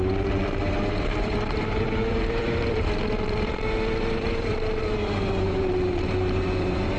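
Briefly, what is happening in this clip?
F2 racing sidecar's engine running hard, heard from on board the outfit. The note holds fairly steady.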